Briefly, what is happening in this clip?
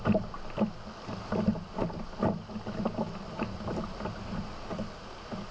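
Canoe running down riffles and small rapids: river water rushing and splashing around the hull, with frequent small knocks and slaps against the boat.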